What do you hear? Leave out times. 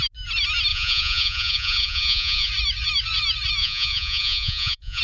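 A dense flock of gulls calling over one another, many overlapping cries at once.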